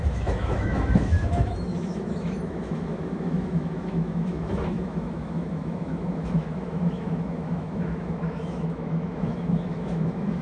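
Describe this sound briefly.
Tobu 30000 series electric train running through a subway tunnel, heard in the gangway between its two coupled units.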